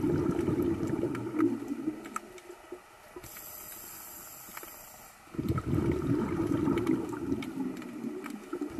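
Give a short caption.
Scuba diver breathing through a regulator underwater.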